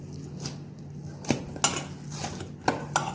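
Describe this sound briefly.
Hands kneading wheat-flour dough in a stainless steel bowl.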